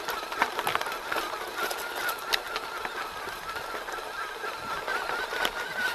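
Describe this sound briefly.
Mountain bike rolling along a dirt trail: a steady, slightly wavering high buzz from the bike runs throughout, over rattling from the rough ground.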